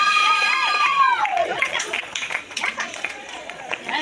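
Crowd chattering, with one long high-pitched call or tone early on that wavers slightly, holds for about a second and a half, then falls away in pitch.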